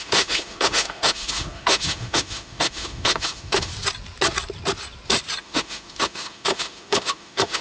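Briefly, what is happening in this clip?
A metal hand trowel striking and scraping dry, stony soil at the foot of a bamboo stake.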